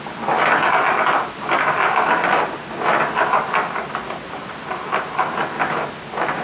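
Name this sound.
ball track toy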